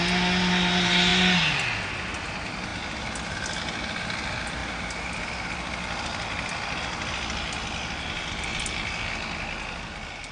Wald-Michelbach, Deutschland - Preparation for winter
On this rainy spring day a man took preparations for the comming winter by making firewood. Recorded with the internal stereo miks of Tascam DR100 MKII.
Wald-Michelbach, Germany